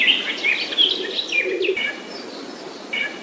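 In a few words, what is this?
bird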